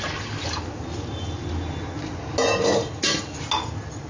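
Water being poured from a steel jug into a steel kadhai, a short soft splashing pour near the start. About two and a half seconds in come a few sharp clanks of steel utensils.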